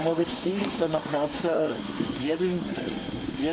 devinska nova ves, nam. rudolfa slobodu
martin leidenfrost at the start of his guided tour through the plattenbausiedlung der slowakischen literatur
Devínska Nová Ves, Slovakia